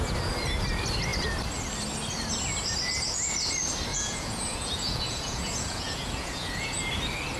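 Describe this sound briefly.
Small birds chirping and singing in many short, overlapping calls.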